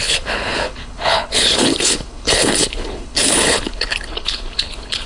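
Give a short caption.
Close-miked eating of thick noodles in a spicy sauce: wet chewing and slurping, with a few louder slurps spread through.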